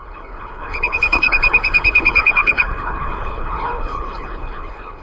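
A flock of birds calling over one another, with a rapid run of high, evenly spaced notes from about a second in, lasting nearly two seconds. The sound swells at the start and fades out near the end.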